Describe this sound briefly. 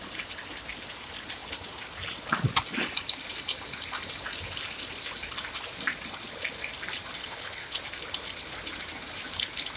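Steady rain falling, with many separate drops ticking close by over an even hiss.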